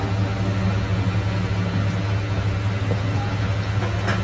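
Hot-air rework station (857DW+) blowing steadily onto a phone board, a constant low hum with airflow noise, while it heats the CPU to melt its solder for removal.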